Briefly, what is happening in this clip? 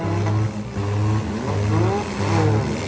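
Several demolition derby cars' engines revving up and down together as the cars drive and ram one another, with a few sharp crunching impacts of car bodies hitting.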